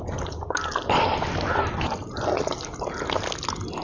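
Hands squelching through wet mud and muddy water in a metal basin, with small irregular splashes and drips.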